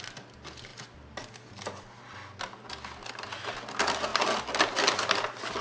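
A Mylar bag crinkling as crisp freeze-dried French toast slices are handled and slid into it, with scattered light clicks and taps. The crinkling is loudest and densest from about three and a half seconds in.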